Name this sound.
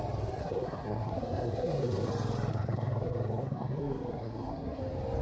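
street traffic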